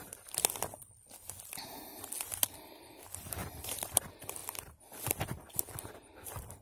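Dry pine cones and forest-floor litter crunching and crackling in irregular snaps as someone walks over and gathers pine cones.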